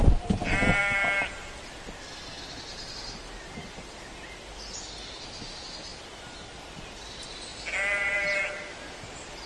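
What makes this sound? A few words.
sheep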